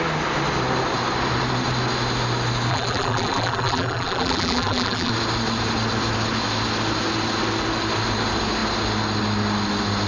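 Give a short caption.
Car engine running hard, heard from inside the car in a road tunnel.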